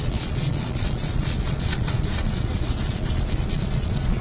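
Colored pencil rubbed quickly back and forth on paper, shading in a patch of color with rapid scratchy strokes.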